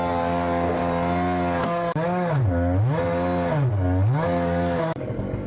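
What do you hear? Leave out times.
An engine revving, blipped down and up several times.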